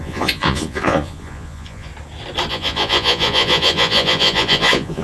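Hand file rasping on the ends of a heavy metal ring wire, in quick short strokes about five a second after a couple of light clicks. The ends are being filed flat so they butt together with no gap for soldering.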